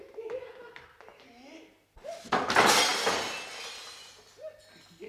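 A sudden loud crash on stage about two seconds in, fading over about two seconds, as a running actor stumbles and falls. Voices are heard before and after it.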